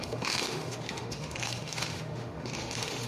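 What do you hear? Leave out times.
A person chewing and biting into breaded fried chicken wings close to the microphone, with many small crunches and clicks throughout.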